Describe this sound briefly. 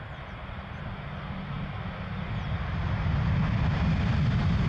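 Arriving jet airliner passing close by on approach to land.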